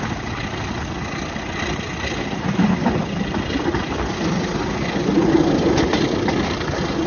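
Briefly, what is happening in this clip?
Diesel-hauled passenger train in motion: a continuous rumble of wheels on rail mixed with the CC203 diesel-electric locomotive's engine.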